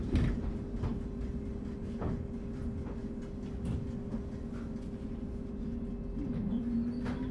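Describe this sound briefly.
Interior of a Duewag/Kiepe B80D light-rail car running between stops.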